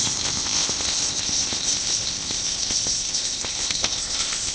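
Steady sizzling hiss of food cooking in a hot pan on the stovetop, with a few faint crackles; it cuts off abruptly near the end.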